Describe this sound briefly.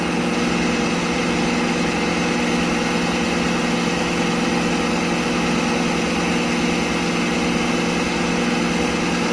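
CNC milling machine spindle turning a small brass workpiece at steady speed, used as a lathe: a constant motor and drive hum with a few fixed tones, unchanging throughout.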